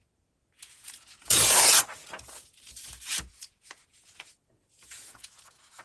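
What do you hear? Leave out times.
Paper scraps being handled and rustling.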